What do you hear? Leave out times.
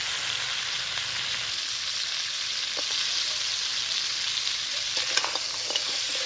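Crab pieces frying in spiced masala in a wok: a steady sizzling hiss.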